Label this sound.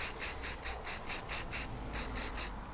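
spray paint can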